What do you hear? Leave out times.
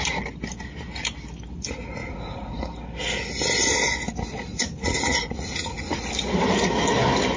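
A person chewing and slurping instant cup ramen noodles close to the microphone: irregular wet mouth clicks, with a few longer slurping bursts.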